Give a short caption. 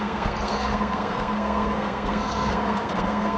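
Gould & Eberhardt metal shaper running steadily as its ram strokes back and forth, the tool planing a steel block.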